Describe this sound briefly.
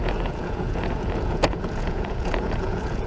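Recumbent trike rolling over a concrete path.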